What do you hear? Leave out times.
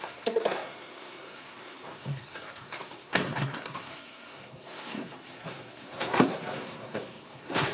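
Clear plastic packaging bag crinkling and rustling in irregular bursts as it is untied and pulled loose by hand.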